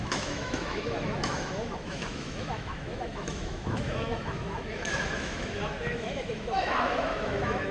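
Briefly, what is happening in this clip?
Badminton rackets striking shuttlecocks on several courts in a large gym.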